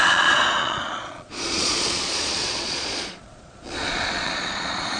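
A woman's deep breaths, heard as three long rushes of air, each a second or two, with short pauses about a second and a half and three and a half seconds in; the first is the loudest.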